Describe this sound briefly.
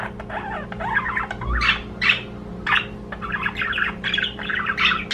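Budgerigars chattering.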